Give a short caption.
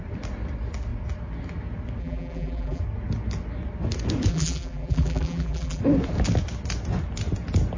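Light clicks and taps of hard resin pieces and small metal hardware being handled while a screw is fitted into the axle of a resin Ferris wheel.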